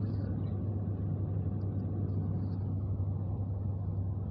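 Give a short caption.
Steady road and engine noise inside a moving car's cabin.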